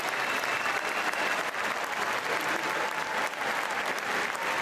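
Large arena crowd applauding and cheering: dense, steady clapping with scattered shouts through it.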